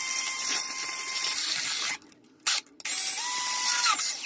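Cordless drill boring through a metal electrical back box: a motor whine with metal grinding that stops about two seconds in, then starts again a second later with the whine rising as it speeds up.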